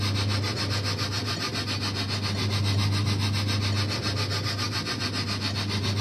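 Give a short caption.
Coin-operated kiddie train ride running.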